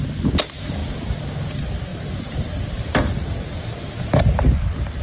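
Sharp clicks and knocks from a crossbow being handled in a metal tree stand: three distinct ones, the loudest about half a second in, the others about three and four seconds in, over a faint steady wind hiss.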